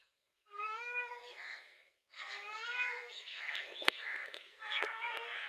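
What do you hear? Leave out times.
A cat meowing repeatedly: two long, wavering meows.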